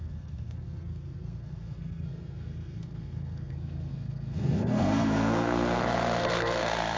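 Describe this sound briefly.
Quad bike (ATV) engines running: a steady pulsing engine.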